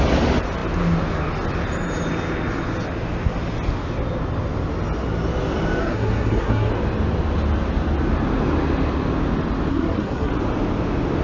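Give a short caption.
Road traffic on a city street.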